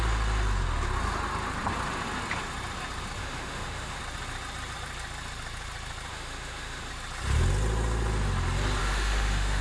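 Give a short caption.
Toyota MR2 Spyder's 1.8-litre four-cylinder engine running under load on a steady climb.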